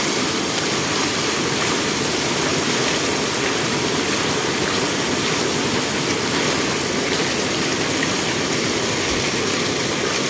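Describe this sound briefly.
Steady rush of water pouring over the edge of a stone water gate in an unbroken flow.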